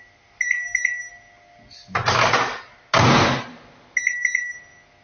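Microwave oven being loaded and set: short runs of high keypad beeps, with two loud noisy bumps of the door in the middle, the second and louder one starting suddenly. A faint steady hum runs underneath.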